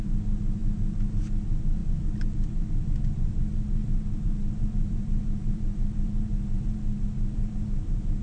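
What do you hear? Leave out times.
Car cabin noise. The engine and tyre rumble is heard while driving.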